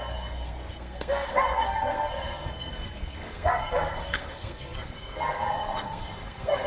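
A dog barking faintly, about five drawn-out barks spaced a second or two apart.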